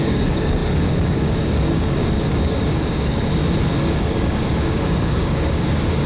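Jet engines and airframe rumble heard inside the cockpit of an E-3 Sentry rolling along the runway: a steady, heavy low rumble with a faint steady high whine.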